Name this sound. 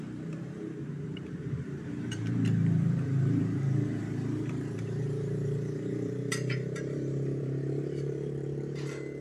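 motor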